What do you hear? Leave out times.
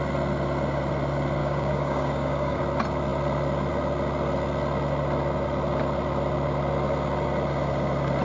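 Engine of a small tracked auger drill rig running steadily under load while its continuous-flight auger turns and drills down through bedrock shale.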